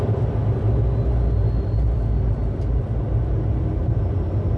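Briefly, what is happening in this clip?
Steady rumble and rush of airflow and engines inside the cockpit of a Bombardier Challenger 350 business jet on approach.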